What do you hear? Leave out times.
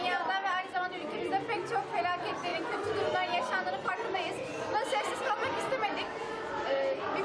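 Many children chattering at once in a large room, with a girl's voice speaking close by over the hubbub.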